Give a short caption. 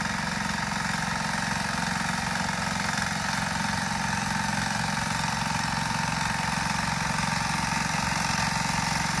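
Single-cylinder-type engine of a Grillo G110 two-wheel walk-behind tractor running steadily while its rotary tiller works the soil.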